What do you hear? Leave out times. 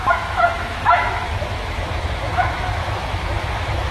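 Dogs barking in short runs.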